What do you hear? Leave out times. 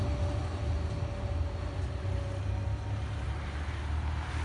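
Renfe Class 447 electric commuter train running past and away, its rumble and motor tones fading as it recedes.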